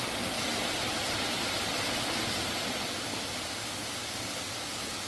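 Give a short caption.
Small waterfall pouring down a rock face into a shallow pool.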